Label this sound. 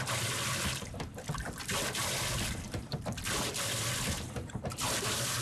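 bilge pump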